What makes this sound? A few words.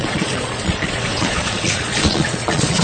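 faucet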